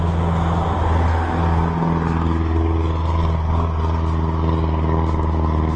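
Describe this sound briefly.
Vehicle engine running steadily at an almost constant pitch.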